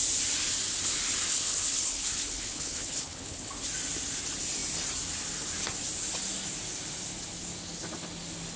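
Raw pork cubes sizzling as they are sautéed in a pan and stirred with a silicone spatula: a steady frying hiss. A couple of light clicks of the spatula against the pan come in the second half.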